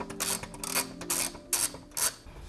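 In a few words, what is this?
ratchet wrench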